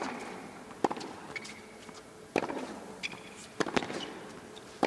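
Tennis rally on a hard court: a ball struck back and forth with rackets, sharp pops about five times, roughly every one to one and a half seconds.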